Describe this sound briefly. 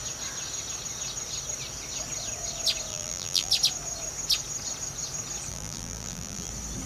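A steady, high-pitched insect drone with a series of short, repeated bird calls.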